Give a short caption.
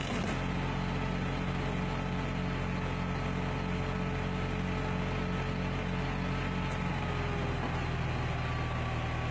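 Flatbed tow truck's engine running steadily with a thin steady whine from the winch as it drags an overturned car over onto its side.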